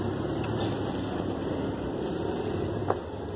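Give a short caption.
Men's voices talking over steady outdoor street noise with vehicle sounds, broken by a few short knocks.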